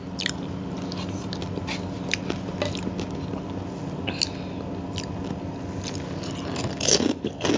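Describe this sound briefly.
Close-miked eating: bites and crunchy chewing of a crisp fried snack.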